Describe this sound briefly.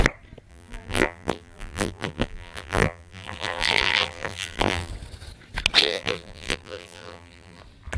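Black glitter slime being squeezed and poked by fingers, giving many sharp pops and clicks, with a few longer wet squishing stretches.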